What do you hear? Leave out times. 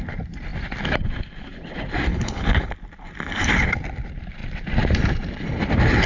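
Leaves and branches rustling and scraping against a person's clothing and gear, with irregular footsteps and twigs snapping, as they push through dense undergrowth.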